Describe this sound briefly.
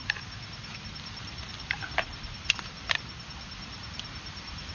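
Fatwood fire burning with a few scattered crackles and pops over a low steady rumble.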